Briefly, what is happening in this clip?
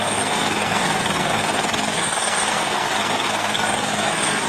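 Rescue helicopter running on the ground with its rotors turning, a steady engine and rotor noise with a thin, high, constant whistle.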